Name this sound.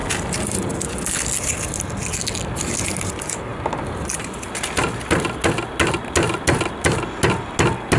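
mortar and pestle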